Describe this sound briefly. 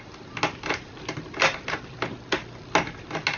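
Scattered sharp clicks and taps of a mini Phillips screwdriver and gloved fingers on the plastic underside of a Dell Latitude E6530 laptop. The clicks come in irregular clusters.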